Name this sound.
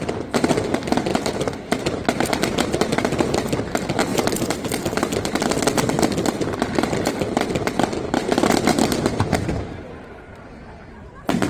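fireworks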